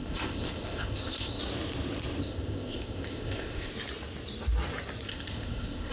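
Near-quiet room, with a few faint ticks and a single short low thump a little before four and a half seconds in.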